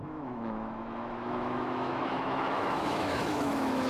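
A performance car driving at speed: a steady engine note that dips in pitch early on, under a rush of tyre and wind noise that swells to its loudest about three seconds in, like a car going past.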